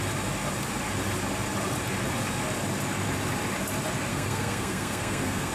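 Bosch heat-pump tumble dryer running with its side panel off: the drum turning on its drive belt in a steady whirr with a low hum. The frayed belt, just put back on its pulley track, runs without the fault noise.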